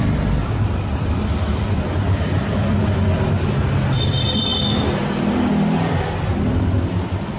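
Steady low rumble of background noise, with a brief high-pitched tone about four seconds in.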